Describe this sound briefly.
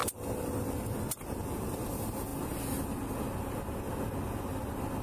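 Ford patrol vehicle's engine and road noise heard inside the cabin as it pulls away and accelerates.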